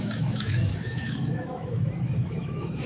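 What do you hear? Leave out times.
Aerosol spray-paint can hissing in two long sprays of black paint.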